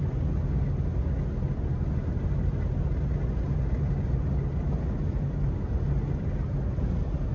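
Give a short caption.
Steady low rumble of a vehicle driving, road and engine noise with no sharp events.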